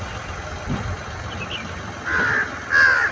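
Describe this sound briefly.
Renault Triber creeping over a rocky dirt track, heard from inside the cabin: a low rumble with knocks and thuds as the tyres and suspension take the stones.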